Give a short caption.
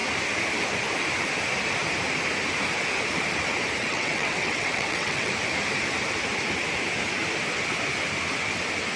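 A rocky mountain stream spilling over boulders in small falls.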